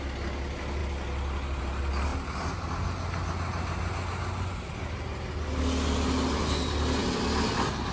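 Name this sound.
bus engine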